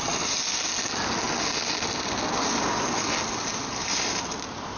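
Steak sizzling on the grate of a small steel firebox stove, its fat dripping into the flames and hissing, with crackling from the fire. The sizzle is strongest early and dies down toward the end.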